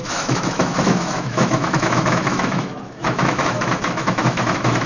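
Small combat robots' drive motors running and their bodies clattering and scraping against each other on a plywood floor: a dense, rapid rattle that breaks off briefly about three seconds in.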